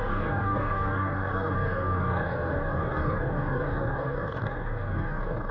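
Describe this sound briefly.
Two-stroke dirt kart engine heard from on board.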